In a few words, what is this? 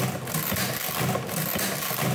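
adding machine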